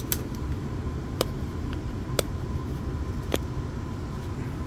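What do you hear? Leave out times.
Inside a Class 450 Desiro electric multiple unit under way: a steady low rumble of the wheels and running gear on the track.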